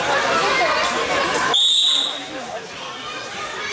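Spectators' chatter, then a little under two seconds in one short referee's whistle blast, about half a second long, as the background noise drops off suddenly. The whistle signals the wrestlers to start or resume. Quieter chatter follows.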